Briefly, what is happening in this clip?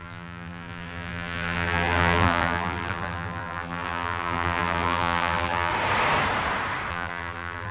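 Road traffic.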